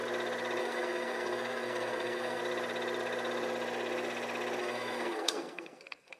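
Mini lathe running steadily with a motor whine, then switched off about five seconds in and spinning down quickly, followed by a sharp click. A few faint clinks come after it.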